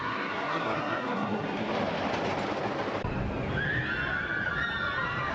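Giant Dipper wooden roller coaster train rumbling along its track, with riders screaming on the drop. The rumble grows heavier about halfway through.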